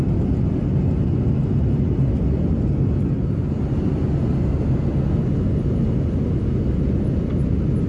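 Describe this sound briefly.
Steady low rumble of cabin noise inside a Boeing 787 airliner.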